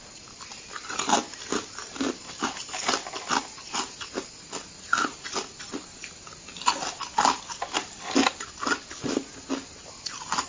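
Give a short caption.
Clear ice cubes being crunched and chewed between the teeth, close to the microphone.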